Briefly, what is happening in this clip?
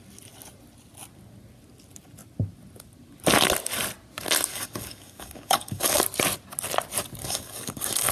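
Crunchy slime being squeezed and kneaded by hand, giving a quick run of irregular sharp crackles and pops.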